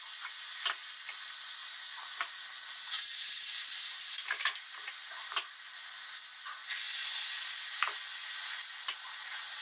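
Hot oil sizzling as urad and moong dal batter vadas deep-fry in a pan, with scattered small pops. The sizzle swells sharply twice, about a third of the way in and again past the middle, as fresh dollops of batter go into the oil.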